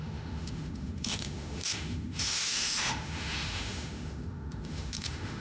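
Thin steel wire rope handled and threaded through a small metal cable lock: a few light clicks and a short scraping rustle about halfway through.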